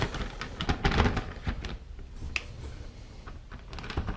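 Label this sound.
plastic bag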